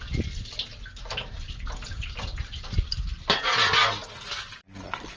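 Diesel draining from the bottom of a truck's fuel filter, trickling over a hand and splattering into a steel bowl. The filter is being drained because the diesel is dirty. The splashing gets louder for about a second near the end, then cuts off suddenly.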